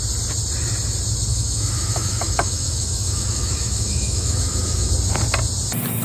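A steady, high-pitched chorus of insects, with a few faint clicks. The chorus stops abruptly about six seconds in.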